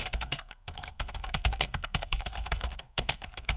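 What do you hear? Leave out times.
Rapid computer keyboard typing.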